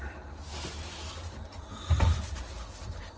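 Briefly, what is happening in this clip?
A few knocks and light clatter of objects being picked up and set down.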